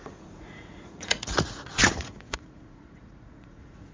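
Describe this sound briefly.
Phone handling noise.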